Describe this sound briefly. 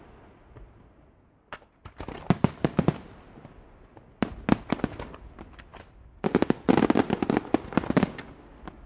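Professional fireworks display.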